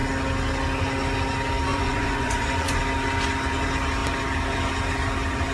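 Steady machine hum: a low rumble with a constant tone over it, unchanging throughout, with a few faint clicks near the middle.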